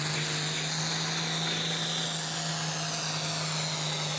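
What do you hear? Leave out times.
International Harvester pulling tractor's engine running hard under full load as it drags a weight-transfer sled, a loud, steady engine note.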